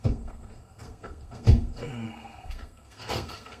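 A few knocks and clicks of a metal mounting bracket and screw being handled against a drywall wall, the loudest just before halfway, with a short scrape near the end.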